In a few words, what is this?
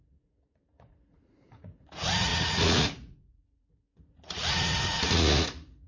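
power drill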